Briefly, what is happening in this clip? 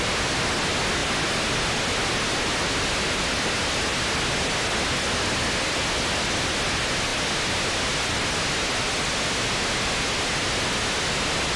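Loud, steady static hiss that does not change, with no motor whine or other sound heard through it.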